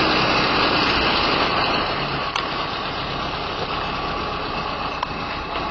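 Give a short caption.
A truck engine running steadily.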